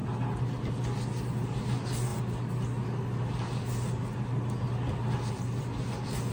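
A steady low machine hum, with faint soft rustles as wool yarn is pulled and tied into the pile of a hand-knotted rug.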